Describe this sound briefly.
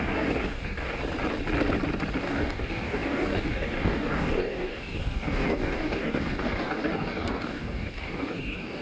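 Mountain bike ridden fast down a rough, rocky trail: the tyres running over stones and the bike rattling over the bumps.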